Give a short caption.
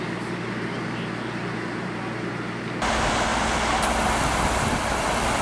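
Floodwater rushing across a street, with wind on the microphone.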